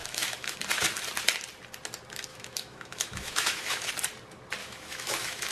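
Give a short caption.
Small clear plastic bags of diamond-painting drills crinkling as they are handled and shuffled, in bursts of dense crackling with short quieter pauses.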